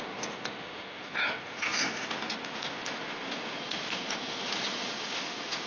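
Eating sounds at a table: scattered small mouth clicks while momos are chewed, and light knocks of plates and glasses. There is a short, louder rustling noise about one and a half seconds in, and a sharper click about four seconds in.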